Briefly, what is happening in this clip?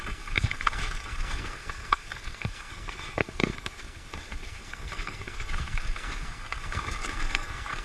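Mountain bike rolling over a dirt singletrack: tyre noise and the bike rattling, with many short clicks and knocks as it goes over bumps, over a low wind rumble on the microphone.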